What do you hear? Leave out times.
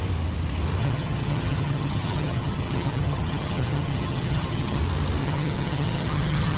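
Several monster truck engines running loud with a steady deep rumble.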